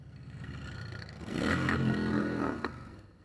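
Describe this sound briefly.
A motorcycle riding past close by.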